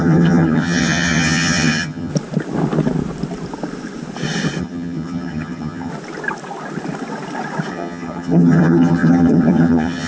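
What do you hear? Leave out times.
Scuba diver breathing through a regulator underwater.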